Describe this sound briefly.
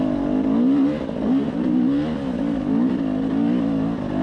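Dirt bike engine revving up and down as the bike is ridden over a trail, its pitch rising and falling with the throttle.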